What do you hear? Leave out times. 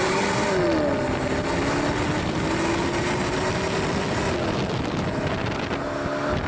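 2014 Fiat 500L's 1.4-litre turbocharged four-cylinder exhaust note through its stock muffler, heard at the tailpipe while driving.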